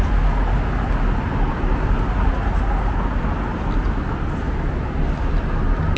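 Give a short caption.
Steady road traffic noise from a busy city street, cars passing continuously.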